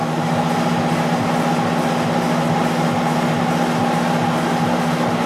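Steady mechanical hum from shop ventilation, held on a few low, unchanging tones.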